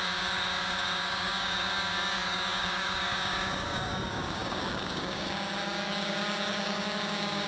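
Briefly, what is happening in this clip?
DJI Phantom 1 quadcopter's electric motors and propellers whining steadily, heard up close from a camera mounted on the drone itself.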